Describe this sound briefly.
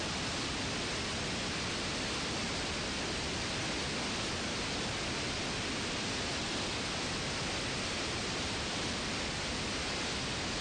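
Steady rush of airflow over a wing-mounted camera in flight: a loud, even hiss that doesn't change, with no engine or propeller tone standing out.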